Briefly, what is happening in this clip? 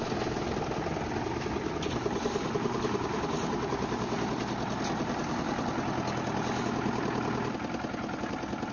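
Single-cylinder diesel engine of a towable concrete mixer running steadily.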